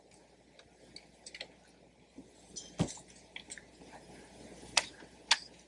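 Handling noise on a handheld microphone: faint scattered clicks and rubbing, a dull thump about three seconds in and two sharp clicks near the end.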